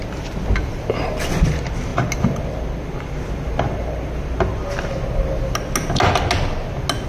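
Hand screwdrivers working screws while a metal TV stand leg is fitted to the back of a TV, giving scattered small clicks and clinks, with a quick flurry of sharp clicks a little past the middle.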